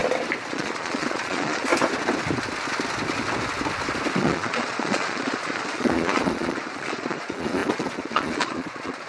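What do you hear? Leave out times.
Wind buffeting the microphone in gusty low rumbles, with scattered short crunches and knocks throughout.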